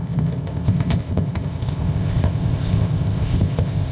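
A few scattered clicks of a computer keyboard, with a steady low hum underneath.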